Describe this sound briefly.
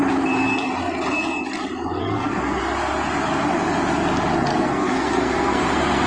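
Komatsu WA120 wheel loader's diesel engine working, its note swelling and easing as it pushes sludge.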